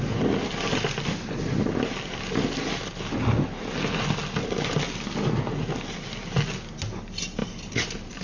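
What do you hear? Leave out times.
Chalk crumbling and cracking as it is crushed.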